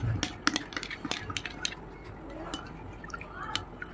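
A steel spoon stirring salt into spiced panipuri water in a glass bowl: soft liquid sloshing with irregular sharp clinks of the spoon against the glass.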